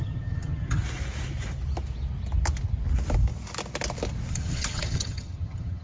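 Crackling and rustling steps through tall dry grass, clustered in the middle, over a low wind rumble on the microphone.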